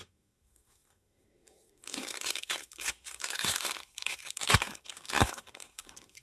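Foil wrapper of a 2018 Topps Series 1 baseball card pack crinkling and tearing as it is pulled open by hand. It starts about two seconds in, with a few sharp snaps among the crackle.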